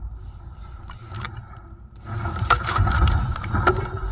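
Sun Joe TJ604E 13.5-amp electric tiller running, its motor whining steadily while the tines churn soil and dry plant stalks. Sharp clicks and knocks come as the tines strike debris. The sound grows louder from about two and a half seconds in as the tines dig in harder.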